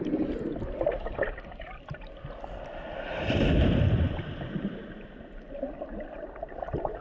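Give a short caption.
Water heard from underwater in shallow sea: muffled sloshing and gurgling.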